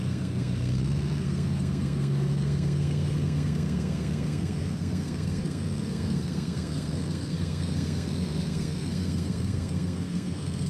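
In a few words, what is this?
combine harvester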